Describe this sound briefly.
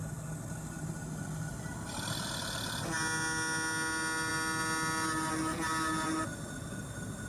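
Simulated tugboat engine sound from an RC model tug's home-made Arduino sound module, played through its small amplified speaker and running steadily.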